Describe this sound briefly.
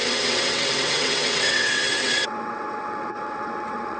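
HBM belt grinder running with a metal knife guard held against the sanding belt at its contact wheel, a steady loud grinding noise with several whining tones.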